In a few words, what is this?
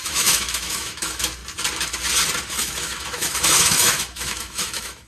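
paper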